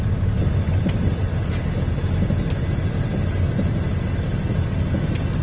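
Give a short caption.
Low, steady engine rumble and road noise heard from inside a vehicle's cab as it drives slowly, easing off a little as it slows.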